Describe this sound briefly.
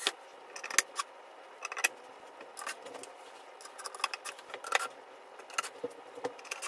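Flat-pack furniture assembly: particleboard panels and hardware being handled, with many sharp clicks, taps and knocks at irregular intervals, and rubbing and scraping between them.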